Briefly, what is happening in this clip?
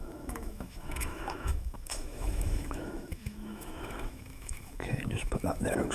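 A man whispering under his breath.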